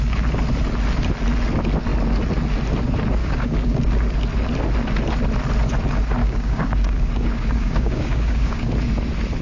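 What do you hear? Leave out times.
Steady, loud rushing noise with heavy wind buffeting on the microphone, as from a camera moving fast through the air.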